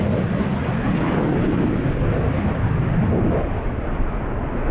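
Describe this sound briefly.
Twin RD-33 turbofan engines of a MiG-29 fighter jet in a display flight: loud continuous jet noise that swells and fades as the aircraft banks and turns, with sweeping rises and falls in tone.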